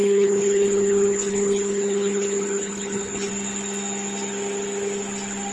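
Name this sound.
hum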